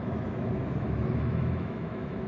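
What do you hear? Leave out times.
Storm-force wind roaring steadily and buffeting the microphone.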